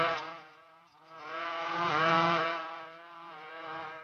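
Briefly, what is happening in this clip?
Ryobi RY253SS 25cc two-stroke string trimmer engine, revved up under the throttle while cutting tall grass.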